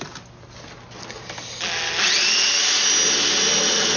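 Cordless drill boring a 3/8-inch hole through the aluminium lid of a pannier box. The drill eases off at first, then about two seconds in spins up with a rising whine and runs steadily at high speed as the bit cuts through the metal.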